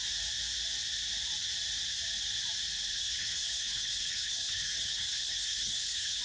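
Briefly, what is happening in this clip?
Steady, unbroken chorus of insects with a high, even drone.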